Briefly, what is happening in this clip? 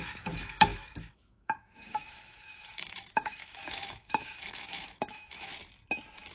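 Wooden spoon stirring dry green cardamom pods as they roast in a frying pan, the pods rattling and scraping against the pan in a dense run of clicks.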